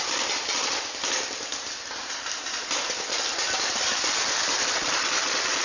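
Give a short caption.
Footsteps through forest undergrowth and branches scraping against clothing, gear and the camera, with irregular knocks and rustles.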